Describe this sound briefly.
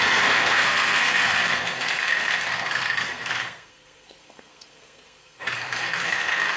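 Trix Express H0 model trains running: a steady whir of small electric motors and gears with a few sharp clicks of wheels over track joints and points.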